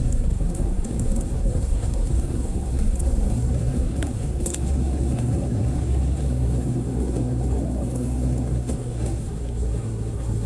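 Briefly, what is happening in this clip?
Toyota Hilux engine running under load as the truck crawls along a rough dirt track, heard close from a camera mounted on the front of the truck. The engine note shifts a few times, with occasional knocks over the bumps.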